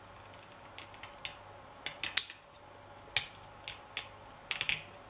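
3D-printed plastic watch strap being pushed into the watch case: a string of small, sharp plastic clicks and taps at irregular intervals, the loudest about two and a half and three and a half seconds in, with a quick cluster near the end.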